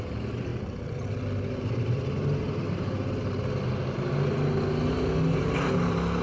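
Demolition derby car's engine running, heard from inside the car, rising in pitch and loudness through the middle as it is revved, with other derby cars' engines behind it. A brief sharp noise about five and a half seconds in.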